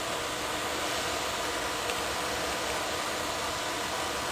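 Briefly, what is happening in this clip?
Steady background hiss with a low hum underneath and a faint steady tone, broken only by a faint click or two.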